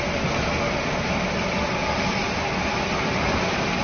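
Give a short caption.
Toilet paper and kitchen towel converting machinery running.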